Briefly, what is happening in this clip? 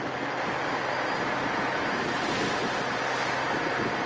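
Wind buffeting the microphone on a ferry's open deck, over the steady drone of the ship's engines.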